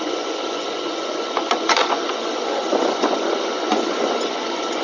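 A steady mechanical hum with a thin high whine running under it, and two sharp knocks close together about one and a half seconds in, with a few fainter ticks later.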